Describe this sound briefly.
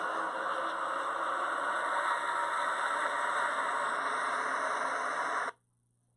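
Race-start video played through laptop speakers: a loud, distorted rush of noise from the pack of NASCAR stock cars at full throttle after the green flag.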